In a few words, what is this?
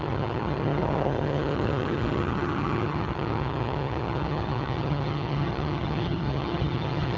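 jet engine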